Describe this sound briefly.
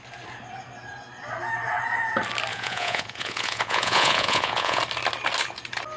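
Roosters crowing again and again in the background.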